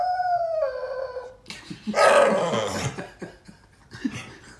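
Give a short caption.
Staffordshire Bull Terrier x Rhodesian Ridgeback dog 'singing'.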